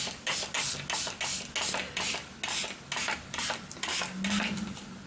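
Hand-pumped fine-mist water spray bottle, sprayed in a quick run of short hissing puffs, about three a second, for some four and a half seconds. The puffs mist the watercolour paper to dampen it for wet-into-wet painting.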